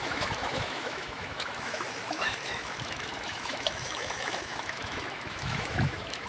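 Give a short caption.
Small lake waves lapping and gurgling against shoreline rocks, an irregular splashing wash.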